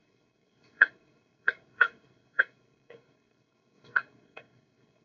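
Light, irregular clicks of a stylus tip tapping down on a tablet screen as handwritten characters are written, about eight taps roughly half a second apart.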